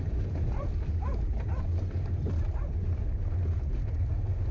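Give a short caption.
4x4's engine and tyres rumbling steadily as it drives over river gravel and shallow water, picked up close by a camera mounted on the bonnet.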